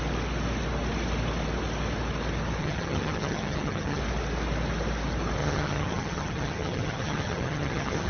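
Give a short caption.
Floodwater rushing and splashing continuously as a Land Rover Defender Td5 wades through it, the front wheel churning up a bow wave.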